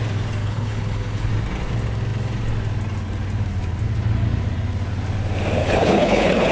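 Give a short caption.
Off-road vehicle engine running steadily with a low hum.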